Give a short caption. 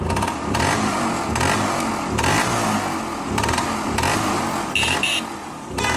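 A Lambretta Vijai Super 150's single-cylinder two-stroke engine running, its revs rising and falling.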